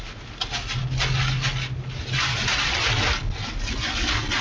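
Rear-flank downdraft winds buffeting a moving vehicle, with wind-driven particles striking the windshield and body in many sharp, irregular ticks over a steady rushing noise. A low steady hum comes in about a second in.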